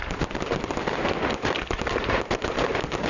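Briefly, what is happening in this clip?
Aerial fireworks display: a dense, continuous barrage of shell bursts and reports.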